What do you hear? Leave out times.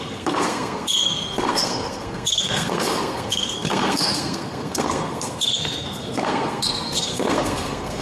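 Tennis rally on an indoor hard court.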